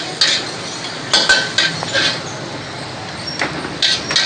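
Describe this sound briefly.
Metal spatula clanking and scraping against a steel wok as fried rice with greens is stir-fried and scooped out onto a plate.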